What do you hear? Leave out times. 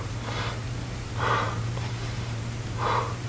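A man breathing hard during dumbbell tricep kickbacks.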